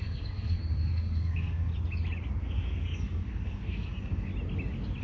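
Small birds chirping over a steady low rumble of background noise, with a thin high note held through the first second and a half.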